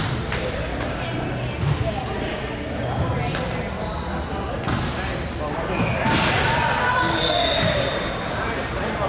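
Echoing gym noise during an indoor volleyball match: many players' voices and calls, with occasional ball thuds on the hardwood court. The noise swells about six seconds in.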